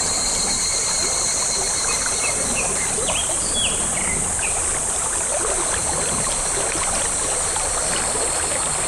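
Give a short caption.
Shallow, slow clear stream babbling steadily over a pebble bed, with cicadas singing on and off in a steady pulsing drone.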